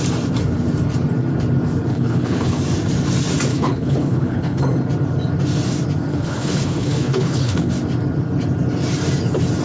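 Large cardboard box being turned around on a tabletop by hand: soft scrapes of cardboard sliding on wood and light knocks, the sharpest about seven and a half seconds in, over a steady low room hum.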